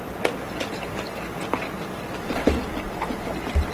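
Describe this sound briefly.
A person slurping instant ramen noodles from chopsticks.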